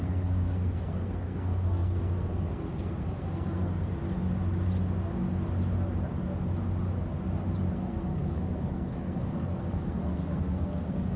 Birds singing, Tourists, Distance passenger whistle sound, Next to the temple
Zoom H2n MS+XY
Pingtung County, Taiwan